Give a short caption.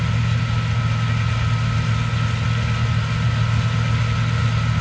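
John Deere combine harvester running under load while harvesting, a steady engine drone with a high whine over it, growing slowly louder.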